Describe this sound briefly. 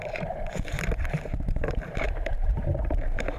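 Muffled underwater water noise heard through a GoPro Hero 3's waterproof housing as a freediver swims and handles a speargun, with many sharp clicks and knocks throughout.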